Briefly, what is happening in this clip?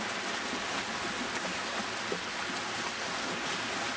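Fountain water jets splashing steadily into a shallow pool, a continuous rushing spatter.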